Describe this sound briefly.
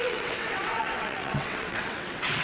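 Ice hockey play in an echoing rink: a few sharp stick-and-puck clacks over steady skate and arena noise, with faint distant voices.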